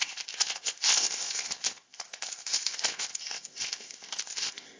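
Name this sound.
booster pack wrapper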